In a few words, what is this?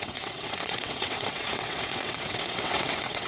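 grilling meat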